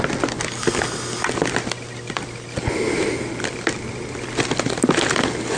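Potato chip bag crinkling as it is held and turned in the hands: irregular small crackles and rustles, busiest about five seconds in.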